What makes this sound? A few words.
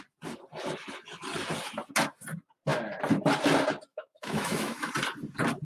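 handling noise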